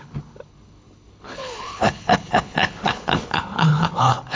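Laughing in quick repeated bursts, starting with a breathy onset about one and a half seconds in, after a near-silent pause.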